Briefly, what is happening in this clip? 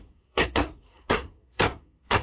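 Hammer blows on a rusty sheet-metal part of a hand-held seed drill laid over a small steel anvil, straightening and shaping the metal.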